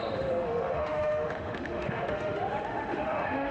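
Mostly speech: voices talking over the chatter of a football stadium crowd, with a couple of short knocks about two seconds in.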